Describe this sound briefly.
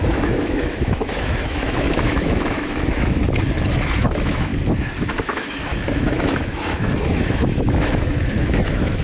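Wind rushing over a GoPro's microphone as a mountain bike descends a dirt downhill trail, with the tyres rumbling on the dirt and frequent knocks and rattles from the bike over bumps.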